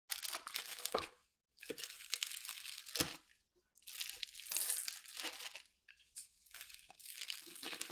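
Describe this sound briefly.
Large rocking pizza cutter pressed down through a baked pizza crust on a wooden board.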